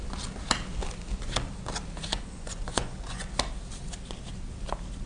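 A deck of oracle cards being shuffled by hand: faint, irregular light clicks and slaps of the cards, about two or three a second.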